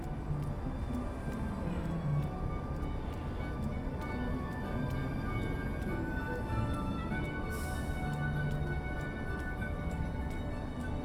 A stroll down State street in front of Macy's
IL, USA, 28 November 2013, 12:00